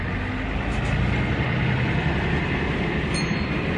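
City bus on the move between stops: steady engine and road rumble that swells about a second in as it gets under way.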